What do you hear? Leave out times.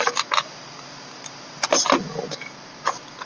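Shrink-wrapped cardboard boxes handled and turned over by hand: scattered short taps, knocks and plastic crinkles.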